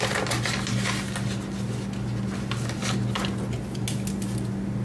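Paper banknotes and envelopes being handled. There is a flurry of rustles and small clicks in the first second or so, then a few scattered ones, over a steady low hum.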